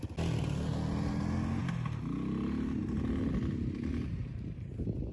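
Kawasaki Bayou 220 ATV's single-cylinder engine revving as the quad pulls away, its pitch rising about two seconds in and falling away near the end. The quad has been bogging out, which the owner puts down to it being almost out of gas.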